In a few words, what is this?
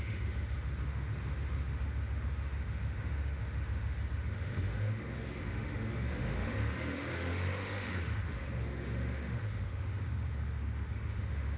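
motorcycle exhaust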